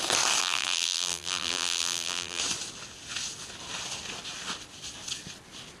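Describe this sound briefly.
Dry, slightly baked gridded floral foam being broken and crushed by gloved hands.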